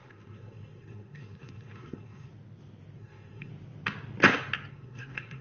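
Hands handling a small speaker driver and wooden speaker box: a few light clicks and one sharp knock about four seconds in as the speaker is set into the box, over a low steady hum.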